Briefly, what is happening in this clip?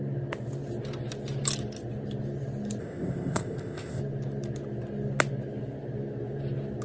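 Scattered light clicks and rattles of plastic construction-toy rods and connectors being handled and snapped together, over a steady low hum.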